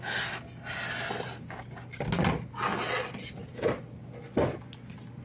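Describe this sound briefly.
Cardboard box and its inner packaging tray being opened and slid apart by hand: irregular rubbing and scraping, with several sharp knocks.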